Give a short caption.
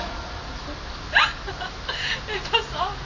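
Short bursts of voices and giggling.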